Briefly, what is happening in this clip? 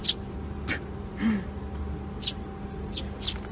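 Sparrow chirping: about eight short, high chirps at irregular intervals, over a steady low background hum.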